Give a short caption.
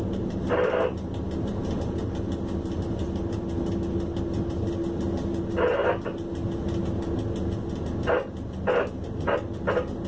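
ET22 electric locomotive running at speed, heard from the cab: a steady hum with a held low tone over the noise of the wheels on the rails.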